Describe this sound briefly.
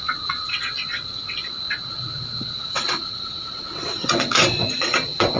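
Perforated steel frying ladle clinking and scraping against an aluminium kadai and a steel colander as fried pappadam pieces are scooped out of the oil and tipped into the colander. It is a series of sharp metal clanks.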